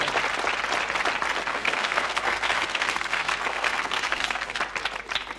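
Studio audience applauding, the clapping thinning out near the end to a few scattered claps.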